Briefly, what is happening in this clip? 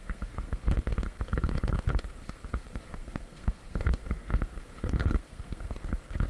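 Mountain bike rolling fast down a leaf-covered dirt trail: uneven rattles and thumps as it hits bumps in the track, over a constant low rumble.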